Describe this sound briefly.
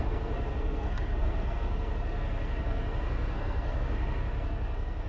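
Motorcycle engine running on the road over a low wind rumble.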